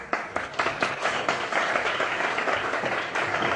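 Guests applauding: a few separate claps at first, swelling within about a second into dense, steady applause.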